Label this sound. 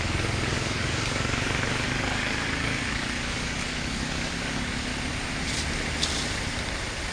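engine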